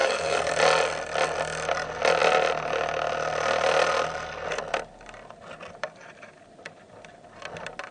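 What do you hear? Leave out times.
Underwater camera on a sinking fishing rig, heard through its housing.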